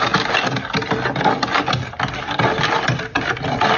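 Spoon stirring a thick washing-soda and water paste in a plastic jar, with quick irregular scraping and clicking against the jar's sides and bottom.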